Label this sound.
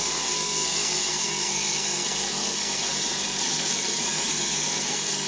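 lathe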